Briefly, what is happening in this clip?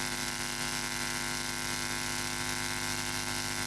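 Steady electrical hum and buzz with many overtones, the kind an amplified keyboard and PA rig puts out when it is switched on and idle.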